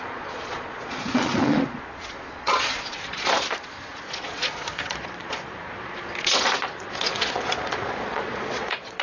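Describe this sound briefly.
Small hard lottery tokens clicking and clacking against each other and the wooden tabletop as they are scooped up by hand and dropped into a cloth bag, with the cloth rustling between the clicks.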